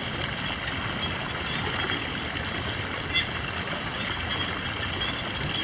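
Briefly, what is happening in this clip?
Countryside ambience over a rice paddy: a steady high-pitched chorus of insects.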